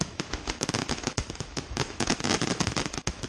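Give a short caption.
Aerial fireworks display: a dense, continuous barrage of shell bursts, bangs and crackling.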